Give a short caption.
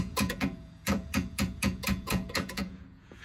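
Cordless impact wrench undoing the rear shock absorber's lower bolt: a quick run of sharp hammering impacts.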